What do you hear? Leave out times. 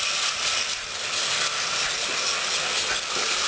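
Battery-powered toy Thomas the Tank Engine train running along plastic track, its small motor and wheels giving a steady mechanical whir and rattle.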